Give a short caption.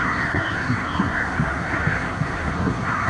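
A goat chewing close to the microphone, with short crunching knocks, while a flock of birds keeps up a busy chorus of short cawing calls in the background.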